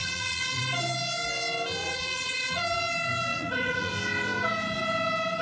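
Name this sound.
siren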